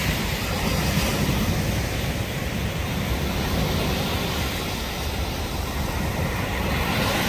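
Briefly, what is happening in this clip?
Waves breaking and washing up on a sandy beach, with wind on the microphone.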